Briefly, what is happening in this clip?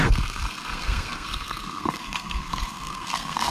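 Vegetable stew bubbling and sizzling in a metal mess tin set in hot embers, a steady hiss broken by a few knocks of flat stones being set over and around the tin.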